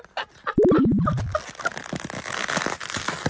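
A styrofoam takeout container and its foil being ripped open, crackling and tearing for a couple of seconds. It starts with a few sharp clicks and a loud cry falling in pitch about a second in.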